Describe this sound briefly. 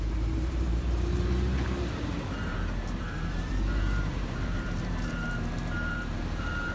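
Crushed concrete gravel pouring from a Kawasaki wheel loader's bucket into a pickup bed, a long steady rush of falling stone with a couple of heavier thuds, over the loader's diesel engine running.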